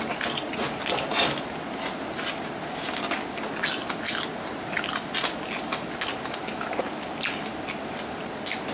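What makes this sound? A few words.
chewing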